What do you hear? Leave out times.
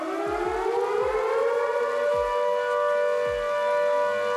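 Town siren sounding at midday, marking noon.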